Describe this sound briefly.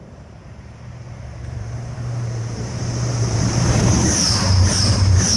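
A Class 180 Adelante diesel multiple unit runs in along the platform.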